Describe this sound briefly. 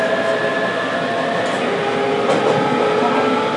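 Onboard running sound of a JR Kyushu 817 series 3000-subseries electric train car with a Hitachi IGBT VVVF inverter. The traction motors and inverter whine in several tones that drift slowly lower, over a steady rumble of wheels on rail.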